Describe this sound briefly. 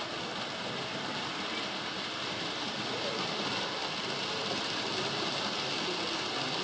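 HO-scale model train running along the track.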